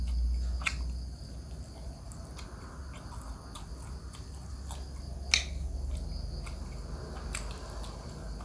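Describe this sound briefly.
A person eating rice with sayur rebung (bamboo-shoot vegetable dish): chewing, with many sharp clicks of a metal spoon against the bowl.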